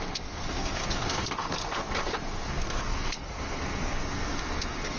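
Nissan four-wheel-drive vehicle driving on a rough bush track, heard from inside the cabin: steady engine and road noise with many short knocks and rattles.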